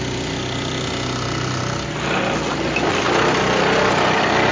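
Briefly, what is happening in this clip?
Hydrocal III hydraulic ballast tamping unit working, its vibrating tines driving and squeezing into the track ballast with a loud jackhammer-like rattle, over a steady engine drone from its central power unit.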